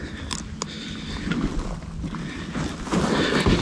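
Dry twigs and brush rustling and crackling under a person shifting position and getting down prone, growing louder toward the end. Two small sharp clicks about half a second in.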